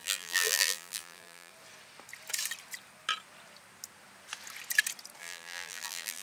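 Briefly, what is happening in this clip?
Water splashing and dripping in short bursts as wet broken rice is scraped by hand from a clay bowl into a clay pot of water.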